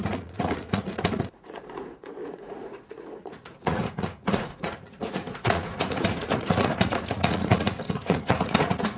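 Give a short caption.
Irregular knocks and clatter.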